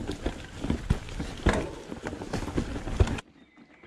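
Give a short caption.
Mountain bike ridden over a leaf-covered forest trail with roots: tyres rolling and the bike rattling, close on the bike's camera.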